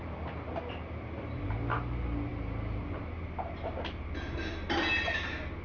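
Sliced onions frying in ghee in a large aluminium degh: a steady sizzle over a low rumble, with a few light clicks and a louder harsh burst about four and a half seconds in.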